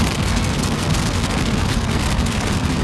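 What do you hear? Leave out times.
Aeronca Chief's small air-cooled flat-four engine running in flight.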